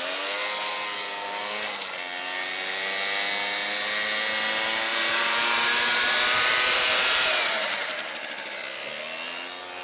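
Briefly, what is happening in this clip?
Piaggio Typhoon scooter's two-stroke engine revving up and down as it is ridden hard.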